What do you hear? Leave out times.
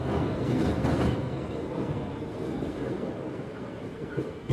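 Hankyu 5300 series commuter train running along the line, heard from inside the car: a steady rumble of wheels and motors.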